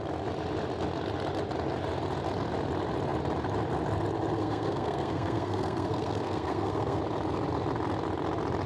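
Drag race cars' engines running steadily at idle, with no revving.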